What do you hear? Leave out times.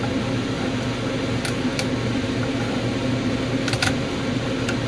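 Steady low machine hum, like a running kitchen fan or appliance, with scattered light clicks and taps of garlic cloves being broken from the bulb and handled on a wooden cutting board.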